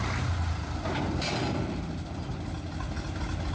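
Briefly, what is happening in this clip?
Tractor engine idling steadily.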